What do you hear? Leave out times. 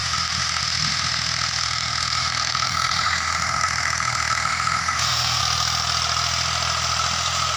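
Massey Ferguson 240 tractor's diesel engine running steadily under load as it pulls a tillage implement through the field, with a steady whine over the engine note.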